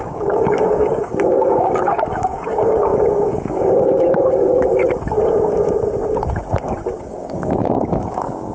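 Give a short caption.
Muffled underwater sound picked up by a submerged camera.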